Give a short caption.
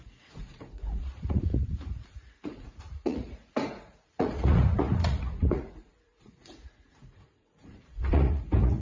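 Interior doors being opened and let shut: irregular clicks of handles and latches and knocks of the doors.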